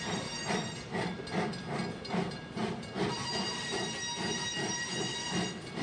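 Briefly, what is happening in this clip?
A slow-moving passenger train rolls past.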